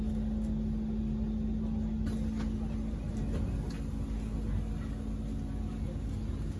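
Cabin noise of a Kawasaki Heavy Industries C151 metro train under way: a steady, loud rumble of wheels and running gear with a steady motor tone that stops a little over halfway through. A few light clicks and rattles come through on top.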